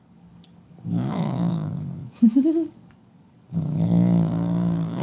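Ginger tabby cat growling in two long, low drawn-out growls, with a short, louder rising cry between them: an annoyed, warning growl. A few soft knocks near the end.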